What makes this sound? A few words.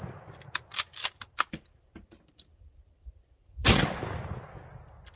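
rifle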